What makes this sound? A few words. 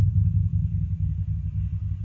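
rumble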